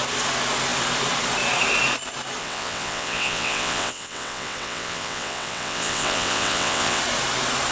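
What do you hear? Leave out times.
Steady hiss of rain and wet-road traffic in a street, with a low hum under it and short high beeps now and then.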